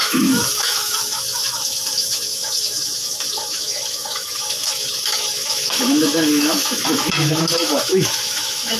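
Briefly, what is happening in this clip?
Pieces of duck meat sizzling as they are stir-fried in a metal wok, with a spatula scraping and clicking against the pan throughout.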